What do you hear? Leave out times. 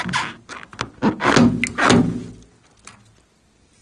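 A latex balloon squeezed and handled, its rubber rubbing and clicking in loud bursts.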